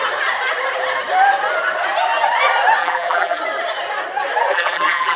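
Many parrots chattering and chirping at once: a dense, unbroken babble of short warbling calls.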